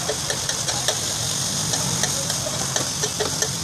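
Keema (minced beef) sizzling in oil on a large flat tawa griddle, with a metal spatula scraping and clinking on the plate in irregular strokes. A steady low hum runs underneath.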